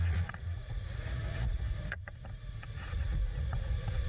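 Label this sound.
off-road vehicle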